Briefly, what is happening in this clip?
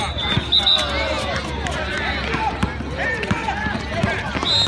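A basketball being dribbled on an outdoor asphalt court, with repeated sharp bounces and players' running footsteps, under the shouting voices of players and spectators.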